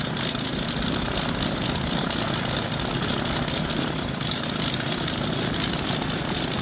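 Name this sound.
aircraft engine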